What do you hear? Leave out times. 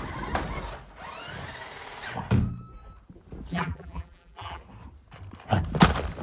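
Remote-control toy car's small electric motor whirring, its pitch rising and falling as it drives, with several sharp knocks and thuds.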